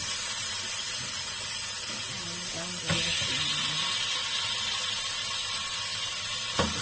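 Salmon pieces sizzling in butter in a non-stick frying pan as they are laid in. The sizzle grows louder after a soft knock about three seconds in, and three sharp clicks come near the end.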